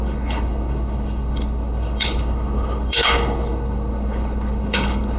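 Metal tongs clinking against a red enamelled Dutch oven as a braised beef roast is pulled apart in it. There are three sharp clinks, at about two, three and four and a half seconds in; the middle one is the loudest and rings briefly.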